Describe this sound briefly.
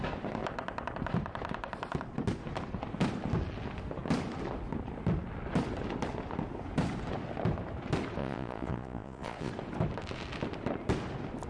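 Fireworks going off in a continuous barrage.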